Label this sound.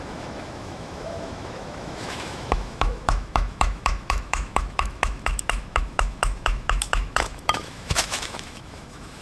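knife on wood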